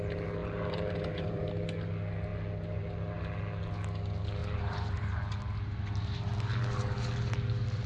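A small engine running steadily at an even pitch, growing a little louder toward the end.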